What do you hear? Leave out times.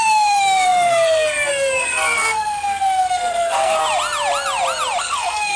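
Fire truck sirens wailing as the trucks pass, several overlapping, each rising quickly and falling slowly.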